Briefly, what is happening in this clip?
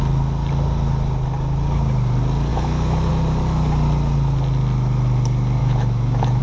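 ATV engine running steadily while driving a dirt woods trail.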